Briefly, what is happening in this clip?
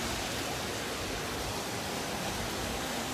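Steady rushing hiss of water splashing in a decorative sea-creature fountain.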